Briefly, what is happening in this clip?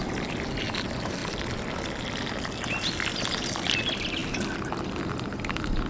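Water pouring from a watering can's spout onto soil, a steady trickle and splash.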